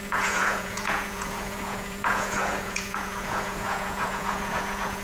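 Wooden spoon stirring thick melted chocolate and cream in a metal saucepan: several short scrapes and a few sharp knocks against the pan. A steady low hum runs underneath.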